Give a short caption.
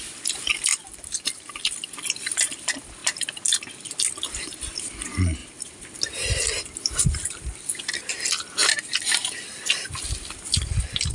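Eating by hand: close chewing and wet mouth smacks, with irregular small clicks and soft knocks as grilled fish and rice are picked apart with the fingers.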